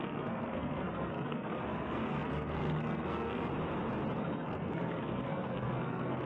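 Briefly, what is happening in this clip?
Steady, loud traffic noise from cars and buses on a busy city avenue.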